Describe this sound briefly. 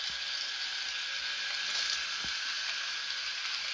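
Model train running on the layout's track.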